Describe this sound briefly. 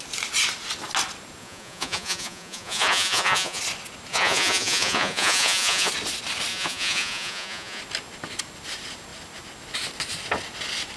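Hands handling a plastic model kit's parts sprues and paper instruction sheets.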